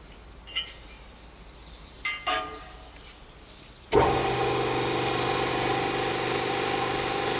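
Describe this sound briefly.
Light metal clinks and taps of a steel extrusion die being handled.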